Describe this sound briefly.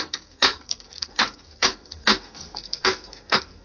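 Wooden mallet striking a wood-carving chisel driven into a log.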